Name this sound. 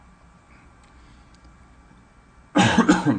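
cough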